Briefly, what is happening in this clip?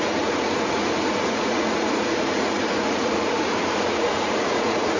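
Rotary drum wood dryer and its air ducting running, a steady dense rushing machine noise.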